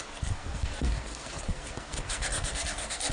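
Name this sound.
leather edge rubbing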